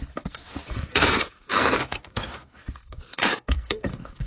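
Packing materials being handled: a magazine in its plastic bag and board being worked into a mailer, rustling and scraping in a few short bursts with small clicks.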